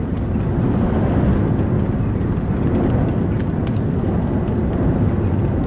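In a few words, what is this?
wind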